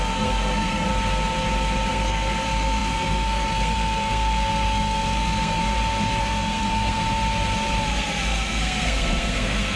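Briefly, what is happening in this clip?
Rolls-Royce Allison 250 gas turbine of an MTT Y2K turbine superbike whining at a steady high pitch under full throttle, with wind rush from high speed.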